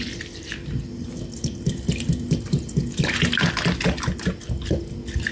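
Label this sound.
pouring liquid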